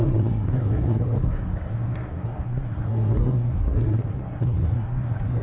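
Steady low rumble of wind buffeting the nest camera's outdoor microphone.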